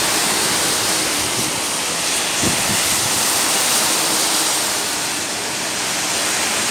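Steady hiss of traffic on a rain-soaked highway: tyres running through standing water and throwing up spray as cars, trucks and a bus go by.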